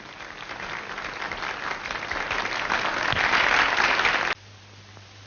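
Nightclub audience applauding, swelling steadily louder for about five seconds, then cut off abruptly.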